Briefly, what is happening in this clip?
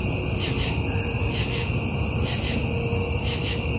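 Steady low industrial hum and rumble from a nearby metal-casting plant, carrying through the night as a noise nuisance. Over it, crickets chirp in a regular, even pulse.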